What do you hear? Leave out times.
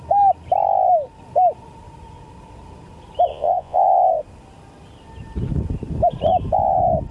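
Spotted dove cooing.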